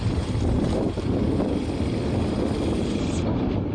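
A vehicle running on the move, with steady low rumbling and wind buffeting the microphone.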